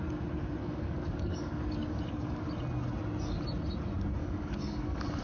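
Steady low mechanical hum of a running motor, with an uneven low rumble underneath.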